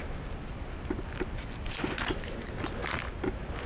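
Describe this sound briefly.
Pokémon trading cards being handled on a tabletop: soft rustling and light taps.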